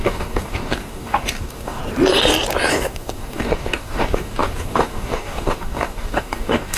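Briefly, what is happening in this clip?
Close-miked mouth sounds of a person biting and chewing soaked sea cucumber: a steady run of sharp wet clicks and smacks.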